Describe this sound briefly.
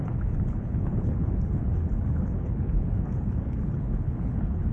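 Snowstorm wind buffeting the microphone of a camera on a moving bicycle: a loud, steady low rumble.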